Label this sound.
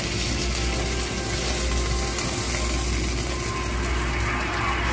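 frying pan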